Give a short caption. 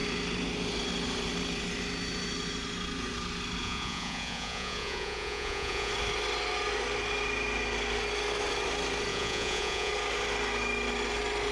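Radio-controlled scale MD520 helicopter in flight: a steady whine of rotor and motor blended with its Aerosound module's simulated turbine sound.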